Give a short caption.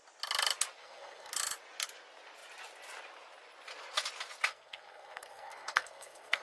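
Steel parts being handled and fitted together: scattered clanks, knocks and clinks as machined end plates and a steel shaft go into a steel conveyor roller tube, with two longer grating sounds.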